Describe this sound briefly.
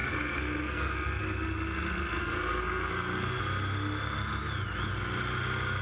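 Motorcycle engine running under way.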